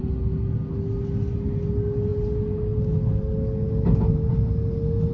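Inside a JR West 223-series electric train on the move: a steady low rumble with a single motor whine rising slowly in pitch as the train gains speed.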